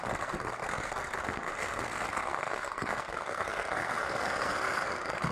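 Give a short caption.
Vedikettu fireworks: firecrackers and ground shells going off so rapidly that the bangs run together into one continuous crackling rumble, with no pause.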